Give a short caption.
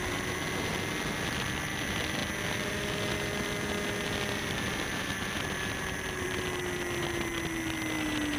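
Sport motorcycle engine running hard on a racetrack, heard from on board, its note rising and falling with the revs through the corners.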